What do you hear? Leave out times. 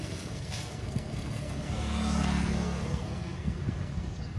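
Street traffic.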